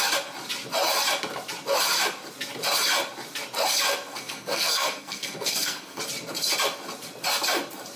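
Stanley No. 72 chamfer plane cutting a chamfer along the edge of a board: about ten quick pushing strokes, roughly one a second, each a rasping hiss as the iron slices a shaving off the wood.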